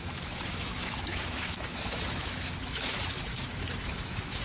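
Footsteps scuffing along a dirt path over a steady low rumble of wind on the microphone, with one louder scrape about two and a half seconds in.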